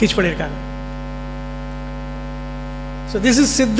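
Steady electrical mains hum from the microphone and sound-system chain, heard plainly in a pause between a man's speech, which breaks off early and resumes near the end.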